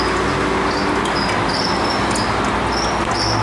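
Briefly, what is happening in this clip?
Cricket chirping in a steady run of short, high chirps over a constant background hiss.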